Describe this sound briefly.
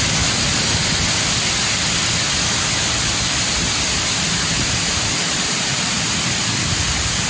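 High-pressure water jets of a Superior Sidetrac 700 touch-free car wash spraying onto a car.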